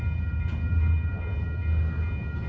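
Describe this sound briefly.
Double-stack intermodal container train rolling past close by: a steady heavy rumble of steel wheels on rail.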